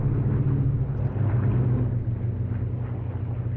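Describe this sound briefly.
Rolls-Royce Merlin V12 piston engines of two Supermarine Spitfire Mk.Ia and a Hawker Hurricane Mk.I running as the three fighters fly past together.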